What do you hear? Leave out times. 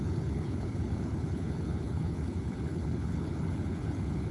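The four Wright R-1820 Cyclone nine-cylinder radial engines of a Boeing B-17G Flying Fortress run steadily on the ground with their propellers turning, while the bomber stands still. The sound is loud and even throughout, with no change in engine power.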